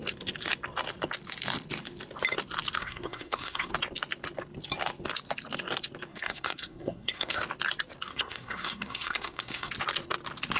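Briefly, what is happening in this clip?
Close-miked eating of a spice-crusted whole fish: dense, irregular crunching and chewing, with plastic gloves crinkling as the fish is torn apart by hand.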